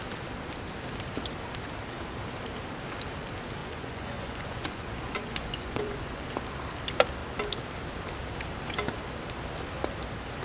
Herserange, France - Rain symphony - VI - Andante
This is a one hour sound of the rain onto the gigantic roofs of an abandoned factory. This warehouse is the Herserange wire drawing plant, located in Lorraine, France. It has been in a state of abandonment for 20 years. In 1965, Longwy area was the lifeblood of 26,000 steelmakers. Today, absolutely everything is dead. Areas are devastated, gloomy and morbid.
Fortunately, I had the opportunity to make a poetic visit, since I had the rare and precious opportunity to record the rain in all its forms. The gigantic hangar offers a very large subject, with many roof waterproofing defects.
I made two albums of this place : a one-hour continuity of rain sound (the concerto) and a one-hour compilation of various rain sounds (the symphony). Here is the sound of the symphony.
VI - Andante